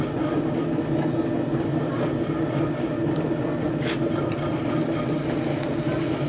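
Potter's wheel running with a steady mechanical hum, while wet clay is worked on it, with a faint scrape about three and a half seconds in.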